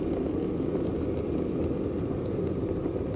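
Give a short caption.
Model diesel multiple unit running along the track, a steady rumble heard from a camera on board, with occasional sharp clicks.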